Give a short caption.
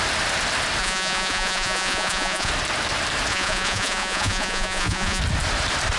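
Heavy rain pouring steadily, a dense hiss of falling water.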